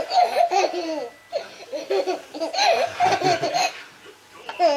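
Baby laughing hard in bouts of quick repeated bursts, with short pauses between the bouts: delighted laughter at being lifted and played with.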